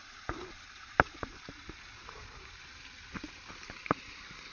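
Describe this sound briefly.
Water splashing and trickling right at the camera, with scattered sharp clicks.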